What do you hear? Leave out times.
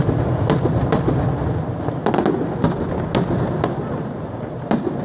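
Aerial fireworks display.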